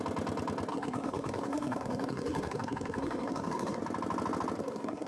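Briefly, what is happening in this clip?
Homemade mini tractor's small engine running steadily as the tractor is driven, with a fast, even pulsing beat.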